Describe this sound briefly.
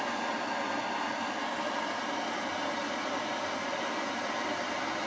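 Handheld gas blow torch burning with a steady hiss, its flame playing on a lump of hardened PLA plastic to melt it off a 3D printer's hot end.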